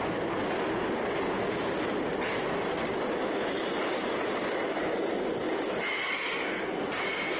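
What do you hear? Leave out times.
R32 subway train running through a tunnel, heard from inside the car: a steady rumble and rush of wheels on rail.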